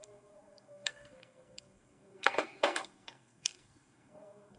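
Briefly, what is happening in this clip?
Scattered small clicks and taps of a tool and small metal parts being handled against a Bolex movie camera's aluminium mechanism plate during disassembly.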